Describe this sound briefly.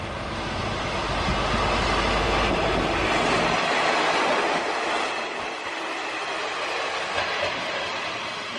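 JR Shikoku 1000 series single-car diesel railcar running past, with its wheels clicking over the rail joints.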